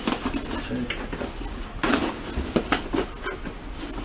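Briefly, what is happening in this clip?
Hands rummaging in a cardboard shipping box, rustling paper and scraping cardboard in irregular bursts, with a few sharper clicks.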